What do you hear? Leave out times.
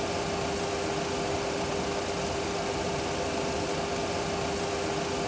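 Steady cockpit noise from a Boeing 737 Classic flight simulator during a high-speed emergency descent: an even rushing hum with one constant tone running through it.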